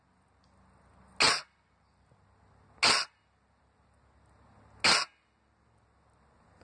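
Fully upgraded G&G GR25 airsoft electric rifle, an SR25 replica, firing three single semi-automatic shots about one and a half to two seconds apart, each short and sharp.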